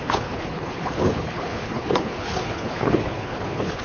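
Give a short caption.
Sculling boat under way.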